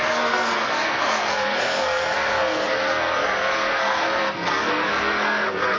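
Mud-racing 4x4's engine running with its pitch wavering slightly up and down, over a steady haze of outdoor noise.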